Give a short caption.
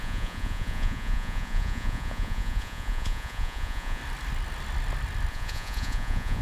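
Wind rumbling on the microphone of a camera riding along on a moving bicycle, mixed with tyre noise on the paved path.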